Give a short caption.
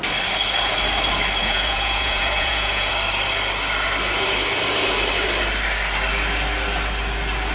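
Carlton Kohi KH-800 electric coffee grinder switched on, its motor running steadily as it grinds coffee beans.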